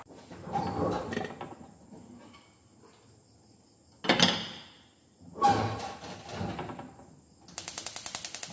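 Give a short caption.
A frying pan and a plate set down on a gas stovetop with a few knocks and clatters.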